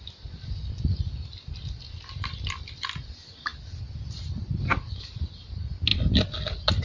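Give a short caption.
Green tea poured from a plastic drinks bottle into a plastic tub, with the bottle handled.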